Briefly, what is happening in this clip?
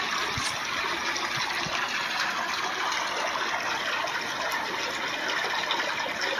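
Steady splashing of water pouring from the return fitting of an Intex above-ground pool into the pool water.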